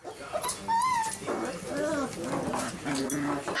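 Dogs whining: a high whine that rises and falls about a second in, then several shorter, lower whines.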